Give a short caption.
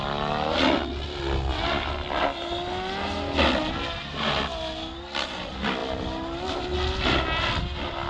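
Electric XLpower Specter V2 700-size RC helicopter in aerobatic flight: its rotor blades and electric motor give a whirring whine that rises and falls in pitch over and over as the blades load and unload, with many short, sharp swishes of blade noise.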